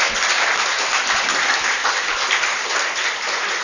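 Audience applauding, many hands clapping at an even level throughout.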